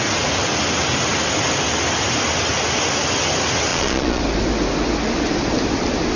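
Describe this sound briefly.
Fast, turbulent floodwater rushing through streets and a swollen channel, a steady loud wash of water noise with no distinct events.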